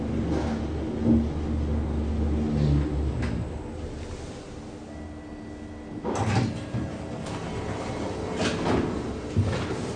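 KONE high-rise traction elevator car travelling with a low steady hum that fades about three and a half seconds in as it stops. Then the car's sliding doors open with clatters and knocks, about six and eight and a half seconds in.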